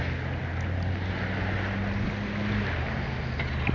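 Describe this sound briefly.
Wind buffeting the microphone over water lapping and sloshing around a person wading in shallow bay water, with a steady low hum underneath.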